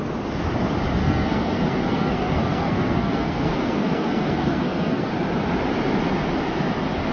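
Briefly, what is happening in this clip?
Ocean surf washing up on the beach.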